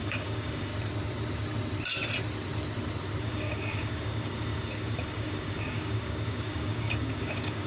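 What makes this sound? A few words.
wok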